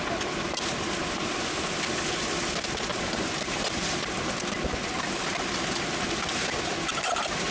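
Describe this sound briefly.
Yakisoba noodles, pork and vegetables sizzling steadily as they are stir-fried in a metal pan, with frequent clicks and scrapes of a turner and chopsticks against the pan.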